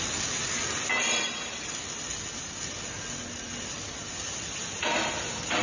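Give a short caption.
Robotic wire-feed arc welding on square steel tube: the welding arc hisses steadily.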